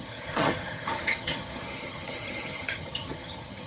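A sharp click about half a second in, then faint squishes and drips from hands rummaging through a container of frozen mice thawing in water.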